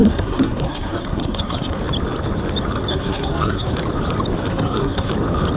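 Steady wash of ocean surf, with scattered faint, short high chirps over it.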